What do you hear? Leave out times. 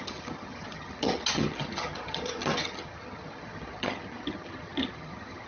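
Pens and mechanical pencils clicking and clacking at irregular intervals as they are handled, pulled from a fabric pencil case and set down one at a time on a plastic cutting mat.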